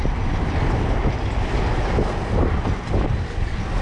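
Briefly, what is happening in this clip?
Wind buffeting the microphone on a moving fixed-gear bicycle, a steady low rumble, with the noise of street traffic underneath.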